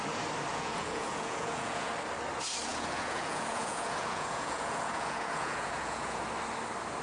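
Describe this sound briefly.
City street traffic: a steady wash of passing cars and other road vehicles.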